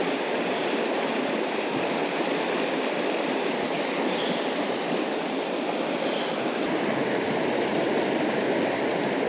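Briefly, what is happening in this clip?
Steady rushing of a flowing river, a dense even noise of moving water.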